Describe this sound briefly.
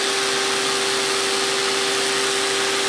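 Table saw fitted with a dado blade stack switched on.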